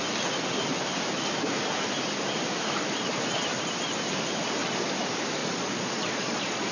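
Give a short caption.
Steady high-pitched insect trill.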